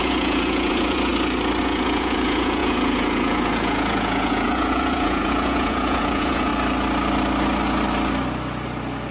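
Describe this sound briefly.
Woodland Mills HM122 portable band sawmill running under power, its gas engine driving the band blade through a log in a steady drone.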